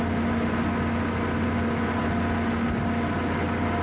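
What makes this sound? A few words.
ferry engine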